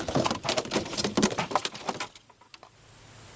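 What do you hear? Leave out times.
A freshly landed catfish flopping in the bottom of the boat.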